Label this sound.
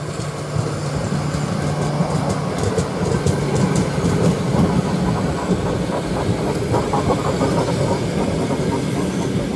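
electric train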